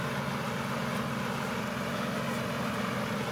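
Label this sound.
tractor engine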